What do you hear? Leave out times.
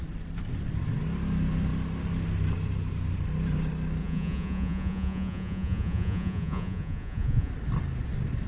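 Yamaha motorcycle engine running while riding through town.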